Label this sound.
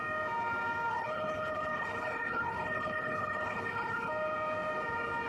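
siren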